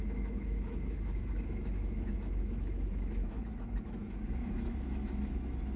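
Small two-cylinder van's engine running with road noise as it drives, heard from inside the cab: a steady low drone, briefly dipping a little after the middle.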